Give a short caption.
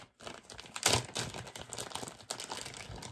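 Clear plastic treat bag crinkling as it is opened by hand to get at the wax melt inside. The crackles come irregularly.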